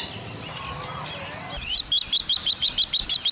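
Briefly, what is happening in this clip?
Bronze-winged jacana calling.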